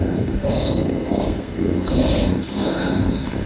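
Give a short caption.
Two-month-old kitten purring faintly while being stroked.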